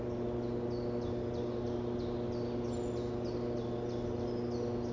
ERM fieldwork -mine air intake facility from 100 meters
ventilation air intake sound from an oil shale mine 70+ meters below